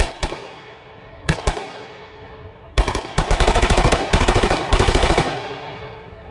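Gunfire from a BCM AR-15 rifle with an Echo binary trigger, which fires once on the pull and once on the release. Two quick pairs of shots come first, then a fast string of shots lasting about two and a half seconds with two short breaks.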